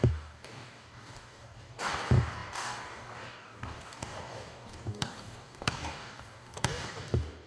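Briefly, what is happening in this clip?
Basketballs bouncing on a hardwood gym floor.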